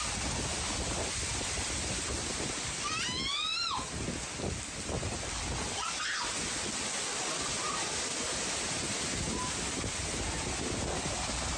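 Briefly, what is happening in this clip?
Heavy rain pouring steadily, with strong wind gusting through the trees and buffeting the microphone in low rumbles.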